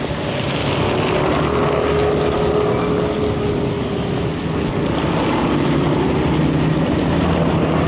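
Street traffic: motor vehicles passing in a steady rush of engines and tyres, with an engine hum held for a few seconds early on. It swells about half a second in and again near the end.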